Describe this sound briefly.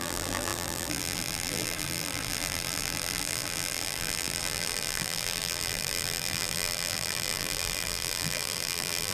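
Steam blower on a one-foot-gauge 0-4-2 tank locomotive hissing steadily, its steam jets up the funnel drawing the fire while steam is raised.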